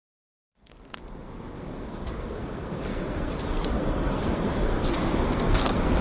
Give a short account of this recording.
Recording made during a walk from the trainstation to the beach of Oostduinkerke. recorded, edited and mixed by Eline Durt and Jelle Van Nuffel